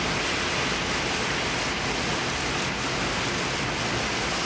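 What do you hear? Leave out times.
Steady city rain: an even hiss of falling rain with a low rumble underneath and scattered drops ticking through it.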